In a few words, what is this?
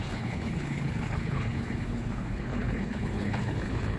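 traffic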